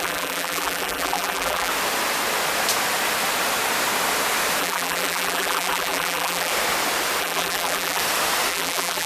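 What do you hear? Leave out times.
Waterfall cascading down a rock face: a steady, even rush of falling and splashing water, strongest in the hiss range.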